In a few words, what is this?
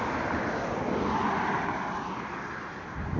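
car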